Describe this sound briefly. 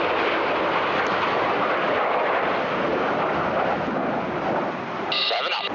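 Snowbirds' CT-114 Tutor jet trainers flying past in formation.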